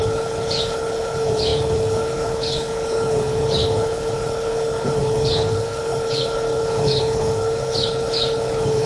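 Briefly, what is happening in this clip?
Small birds chirping in short, high, repeated calls over a steady machine hum.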